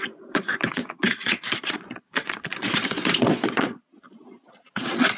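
Plastic Blu-ray case and cardboard slipcover being handled: a quick run of clicks, taps and scrapes as the case is worked back into its slipcover. The clicking stops for about a second near three and a half seconds in, then a short scraping slide follows.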